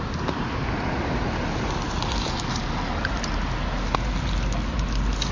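Steady outdoor rushing noise with a deep rumble, and scattered small clicks and ticks from about halfway through.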